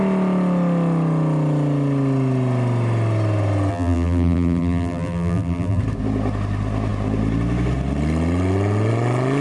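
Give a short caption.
Audi R8 V10 FSI engine through an aftermarket exhaust with valve flaps, heard at the tailpipe on the move.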